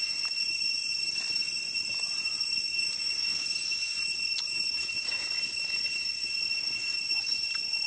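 Steady high-pitched whine of cicadas, several unchanging tones held without a break, with a few faint clicks.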